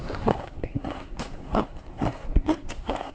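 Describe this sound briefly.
Close-miked chewing of frozen matcha ice: a dense, continuous run of crisp crunches as the ice is bitten and broken up in the mouth.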